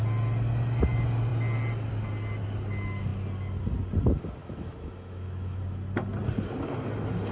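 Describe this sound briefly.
John Deere 544K wheel loader's diesel engine running steadily.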